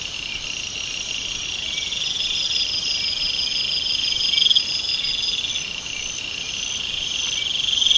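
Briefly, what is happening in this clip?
Nocturnal animal calls in woodland: a rising call.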